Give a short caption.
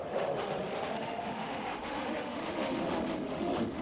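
Saab JAS 39 Gripen fighter's single jet engine at display power, a loud crackling rasp that swells and fades as the jet sweeps past.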